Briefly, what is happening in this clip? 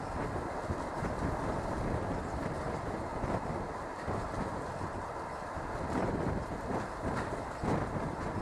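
DR1A diesel multiple unit running at speed, heard through an open carriage window: a steady rush of running noise with the wheels clattering over the rails.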